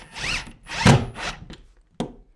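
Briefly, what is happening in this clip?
A few faint clicks and rustles of handling.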